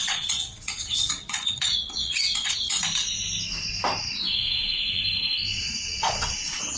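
Caster sugar poured into a stainless-steel mixing bowl, the grains ticking and pattering against the steel, followed by a few clinks and taps of a spoon scraping the last of it out of the small bowl.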